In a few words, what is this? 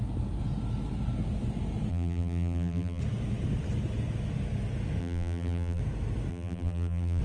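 city ambience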